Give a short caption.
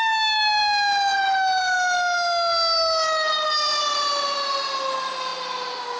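Fire engine siren sounding as the engine pulls out and drives away.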